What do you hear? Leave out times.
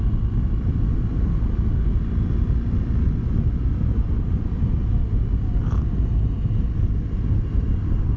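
Riding noise from a BMW R1200GS liquid-cooled boxer-twin motorcycle under way: a steady low roar of wind and engine on a helmet-mounted microphone, with a few faint ticks.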